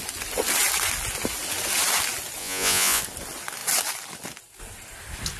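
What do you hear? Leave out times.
Footsteps wading through a shallow creek, with irregular sloshes and splashes of water and the rustle and crackle of brush and branches being pushed through.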